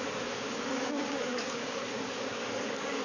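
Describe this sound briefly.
A large swarm of honey bees buzzing in a steady, slightly wavering hum as the colony clusters on and enters a wooden hive box, hived from a hollow log with smoke.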